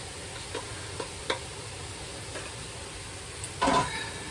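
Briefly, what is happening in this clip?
Kitchen cookware being handled on the stove: a few faint ticks.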